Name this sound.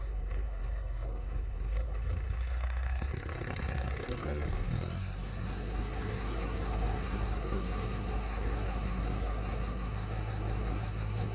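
tractor engine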